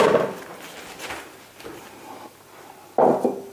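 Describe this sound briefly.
Kitchen dishes clattering as a bowl is fetched.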